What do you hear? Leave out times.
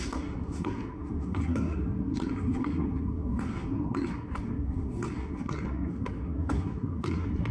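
A ball being hit against a wall over and over in a steady rally.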